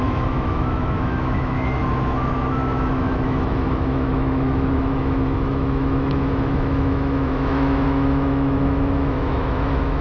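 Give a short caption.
Steady driving sound of a vehicle on the road: a constant low engine hum with tyre and road noise. Oncoming traffic passes.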